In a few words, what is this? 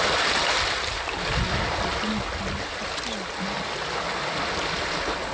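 wind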